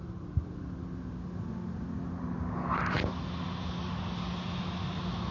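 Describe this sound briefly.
Automatic car wash heard from inside a car.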